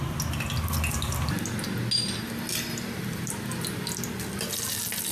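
Cumin seeds and a bay leaf sizzling faintly in hot oil in an aluminium pressure cooker, with scattered light crackles and one sharper tick about one and a half seconds in.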